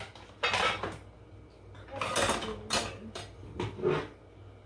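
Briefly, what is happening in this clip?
Pots, pans and metal utensils clanking and clattering: about a dozen separate knocks and clinks, some ringing briefly.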